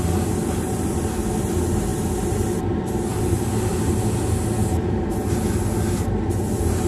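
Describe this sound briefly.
Airbrush hissing as it sprays paint, its air cut off briefly again and again as the trigger is let go between passes, over the steady hum of a spray booth's extraction fan.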